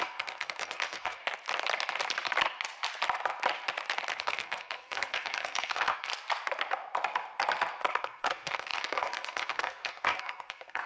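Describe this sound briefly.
Audience applauding: a dense, uneven patter of many hands clapping, with a few sharper single claps standing out.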